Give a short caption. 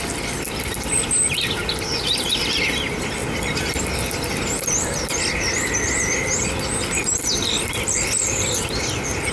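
Small songbirds chirping and twittering: many short high calls scattered throughout.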